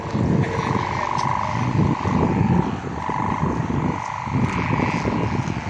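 Gusty wind rumbling on the microphone in uneven gusts, over a steady droning hum that swells and fades every second or so.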